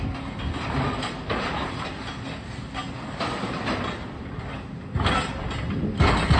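Demolition excavators working a collapsed building: diesel engines running under irregular clanking and crunching of concrete and steel rubble, getting louder about five seconds in.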